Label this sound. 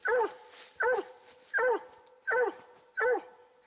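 dog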